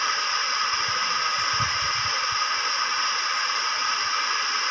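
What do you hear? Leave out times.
Steady, unchanging hiss of noise, even in level throughout and thin in the low end.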